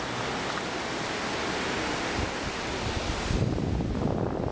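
Shallow surf washing over the sand at the water's edge, a steady hiss, with wind buffeting the microphone. Near the end the hiss thins and the low wind rumble grows stronger.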